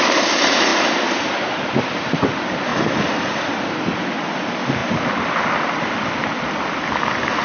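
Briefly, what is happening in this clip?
Storm surf breaking and washing up the shore, with wind buffeting the microphone.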